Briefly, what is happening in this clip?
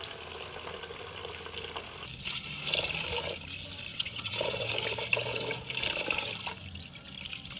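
Water running from an outdoor standpipe tap into an aluminium cooking pot and splashing onto concrete as the pot is rinsed, the sound changing as the pot fills and is swirled.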